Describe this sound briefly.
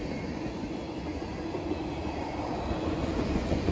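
Freight train of tank cars rolling past, steel wheels running on the rails.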